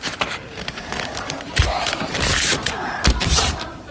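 A sheet of paper rustling and being creased as a hand presses the fold of a paper airplane flat against a table, with scattered crinkles and small taps at uneven intervals.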